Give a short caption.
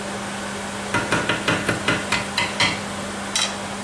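A wooden spatula stirring thick lentil curry in a pot, a quick run of knocks and scrapes against the pot's sides.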